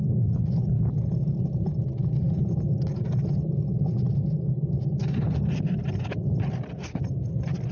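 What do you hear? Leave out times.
SE Lager fixed-gear bike riding over asphalt: a steady low rumble from the tyres on the road, with rattling and jangling clicks.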